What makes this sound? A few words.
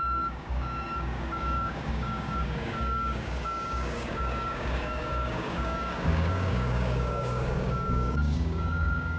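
backup alarm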